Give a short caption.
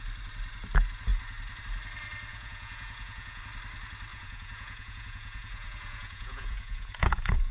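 Quad bike (ATV) running while ridden, a steady engine and rushing noise.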